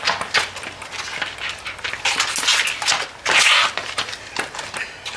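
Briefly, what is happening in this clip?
A ping-pong rally on pavement: many sharp clicks of the ball bouncing on concrete and on the table and being struck by paddles, coming at an irregular pace. A few brief, louder scuffing noises come through.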